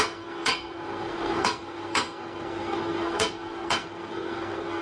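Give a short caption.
Hand hammer striking a red-hot iron bar on an anvil in a long series of sharp, ringing blows, some single and some in quick pairs and runs. A steady hum runs underneath.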